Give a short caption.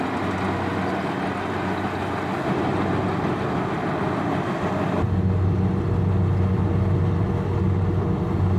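Kubota DC-70 rice combine harvester running in the field, its diesel engine and threshing machinery going steadily as it cuts rice. The low engine note pulses evenly.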